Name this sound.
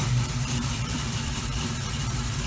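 car engine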